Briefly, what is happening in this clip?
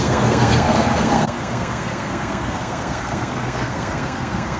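Outdoor road traffic noise.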